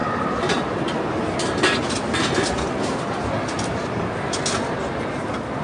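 Crowd hubbub: a steady babble of many voices, with a handful of sharp clinks and clatters scattered through it, the loudest about two seconds in.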